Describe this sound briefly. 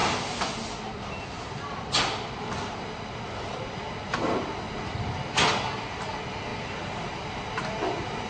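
Irregular sharp clicks and knocks, about ten of them, from the frame and parts of a 55-inch LED TV panel being handled, over a steady machinery hum.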